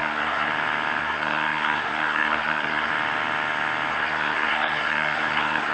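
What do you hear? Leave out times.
Paramotor engine and propeller running steadily in flight.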